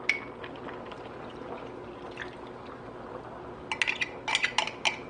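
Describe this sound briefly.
Annatto powder diluted in water poured from a bowl into a pan of stewing pork innards and vegetables, a steady trickle and splash.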